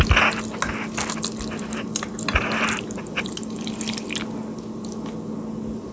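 A metal serving fork clicking and scraping against a pot while lifting moist sliced steak, with wet squishing of the meat. There is a loud knock near the start, a run of small clicks, and then it goes quiet after about three seconds.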